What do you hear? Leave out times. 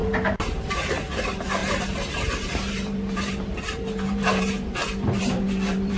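A metal trowel scraping and clinking through wet cement: a quick series of short strokes.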